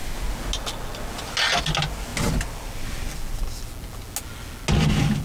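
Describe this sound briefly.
Rustling of a fleece blanket and bedding as a person settles into bed in a small camper cabin, with scattered small clicks and knocks from handling things nearby.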